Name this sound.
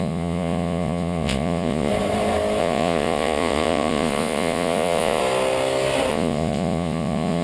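car engine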